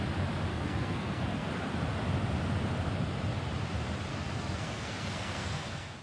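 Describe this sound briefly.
Mountain river rushing over rocks and small cascades: a steady, loud hiss of flowing water.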